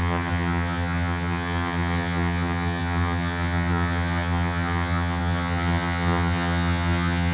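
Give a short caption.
Steady city street traffic.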